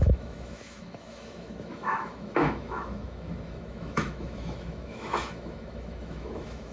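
A dull thump, then a few sharp knocks, the loudest about two seconds in, with soft brushing sounds between them: a rolling pin knocking and sliding as stacked baklava dough sheets are rolled out by hand.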